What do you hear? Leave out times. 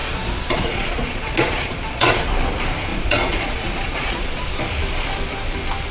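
Boondi (gram-flour batter drops) sizzling as they deep-fry in hot oil, stirred with a wire-mesh skimmer. A few sharp clicks come from the metal skimmer knocking against the pan.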